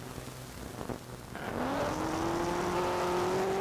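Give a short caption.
Crackling static hiss with a low hum.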